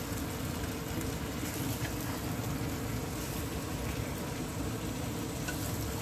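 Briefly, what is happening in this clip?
Mango pieces sizzling as they fry in a metal pot of hot oil and caramelised sugar, stirred with a metal spoon. The sizzle is steady, with a few sharp clicks of the spoon against the pot.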